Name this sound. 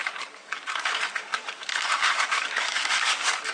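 plastic bag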